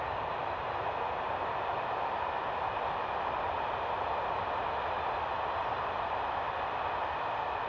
Sijsjesgaarde, Ganshoren, Belgium - Marais de Jette
recording trip with Stijn Demeulenaere and Jan Locus
Lom Uzi's + MixPre3
14 February 2019